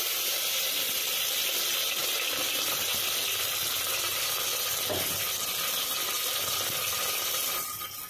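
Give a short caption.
A few sharp crackles of seeds popping in hot oil.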